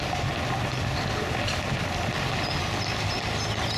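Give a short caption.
Footsteps of marathon runners, many running shoes slapping the road in a quick uneven patter, with voices in the background.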